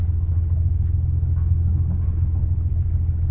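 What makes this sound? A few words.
boat engine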